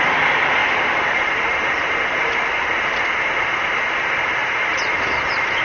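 Steady rushing background noise with no clear source, and three faint short high chirps from a small bird, falling in pitch, about four and a half seconds in.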